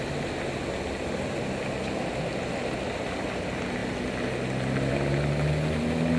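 Road traffic at a busy intersection: a steady hiss of tyres and engines as cars cross, with one engine's note rising as it accelerates in the last few seconds.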